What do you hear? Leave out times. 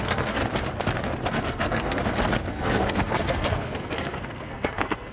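Strong gusting wind battering a backpacking tent, its fabric shaking and flapping, heard from inside with heavy wind rumble on the microphone.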